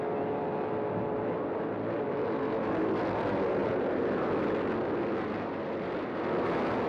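Racing car engines running at speed, a steady, unbroken engine noise.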